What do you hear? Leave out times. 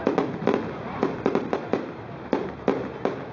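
Aerial fireworks going off in quick succession.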